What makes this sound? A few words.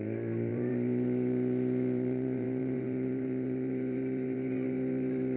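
fire pump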